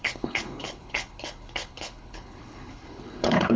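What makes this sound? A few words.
clicks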